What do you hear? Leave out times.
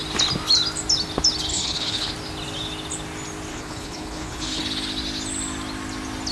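Songbird singing outdoors in three short bouts of quick high chirps, over a steady low hum.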